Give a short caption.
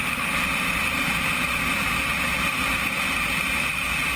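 Onboard sound of a radio-control sport jet's small turbine engine in flight: a steady high whine over rushing airflow noise.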